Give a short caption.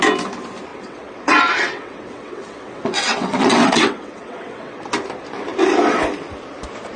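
Metal utensils clanking and scraping against a metal cooking pot as food is tipped in from a metal plate and stirred with a ladle.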